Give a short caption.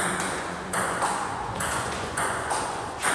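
Table tennis rally.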